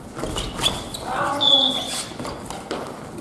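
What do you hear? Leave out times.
A badminton rally on a wooden gym floor: rackets strike the shuttlecock with sharp hits, and short high sneaker squeaks come now and then. Players' voices call out in between.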